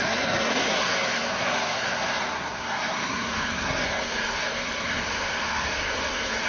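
Bladed power saw running steadily under load as it cuts through a truck's bump stops, stopping abruptly near the end.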